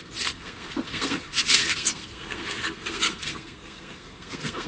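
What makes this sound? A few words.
cordless drill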